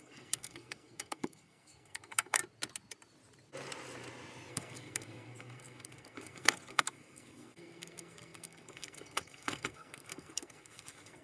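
Irregular light clicks and rattles of metal and plastic as the stereo head unit is unbolted and worked out of a Toyota Camry's dashboard.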